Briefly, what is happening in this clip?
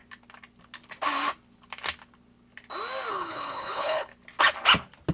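Black+Decker cordless drill having a small bit tightened into its keyless chuck. The bit and chuck click as they are handled.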